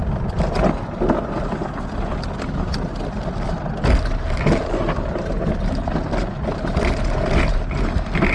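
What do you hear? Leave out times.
Off-road handcycle rolling down a rocky dirt trail: tyres crunching over gravel and rocks and the frame knocking on bumps.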